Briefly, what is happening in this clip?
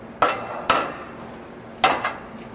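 Stainless steel saucepans and a metal ladle clanking and knocking against each other in irregular clusters of sharp clinks.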